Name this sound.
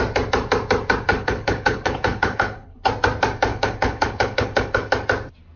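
tapping tool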